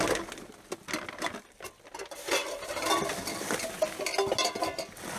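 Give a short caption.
Rubbish being rummaged through by hand: plastic bin bags and packaging crinkling and rustling, with clicks and knocks of containers and bottles being shifted.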